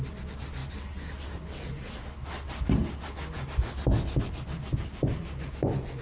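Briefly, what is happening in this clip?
Hand brush scrubbing carpet pile on a stair tread with quick, repeated back-and-forth strokes.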